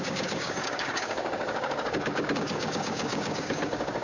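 Machine gun firing a long, unbroken run of rapid automatic fire.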